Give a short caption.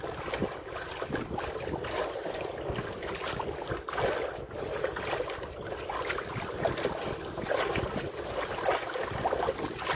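Wind buffeting the microphone over choppy sea water that splashes irregularly against a small wooden outrigger boat.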